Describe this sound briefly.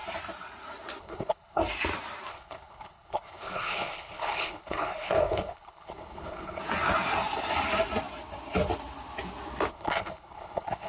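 A plastic squeegee card rubbing and scraping in repeated strokes across a TPU screen protector film on a phone screen while the film's backing liner is peeled away, with a few sharp clicks and taps.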